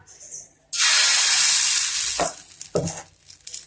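Red rice dosa batter poured onto a hot iron dosa tawa, sizzling loudly all at once about a second in and then dying down, with shorter sizzles as the ladle spreads it.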